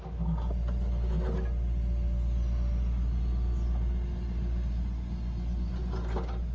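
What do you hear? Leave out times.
Yanmar mini excavator's diesel engine running at a steady speed while the machine works.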